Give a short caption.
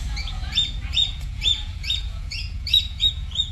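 Newly hatched chicks peeping.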